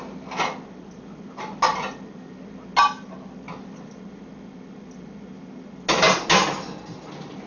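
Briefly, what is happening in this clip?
Dishes and cutlery being handled: a string of separate clinks and knocks.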